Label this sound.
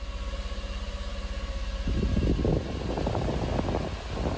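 blower fan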